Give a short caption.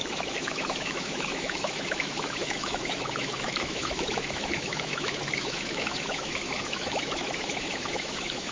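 Aquarium's internal filter churning the water: a steady trickling, splashing water sound with fine bubbling.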